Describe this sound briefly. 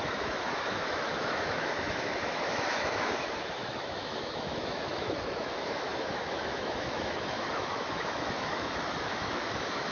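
Ocean surf breaking close by and washing up the sand in a continuous rush of foam.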